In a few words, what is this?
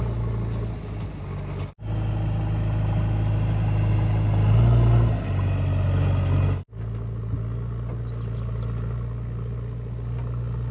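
backhoe engine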